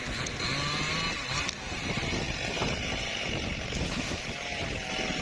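Two-stroke chainsaw running under load as it cuts through the base of a teak trunk, its engine pitch wavering, with strong wind buffeting the microphone.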